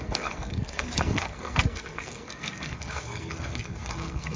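Plastic spoon stirring soy ceviche, a wet mix of soy and diced vegetables in juice: irregular soft squelches and light clicks of the spoon against the bowl.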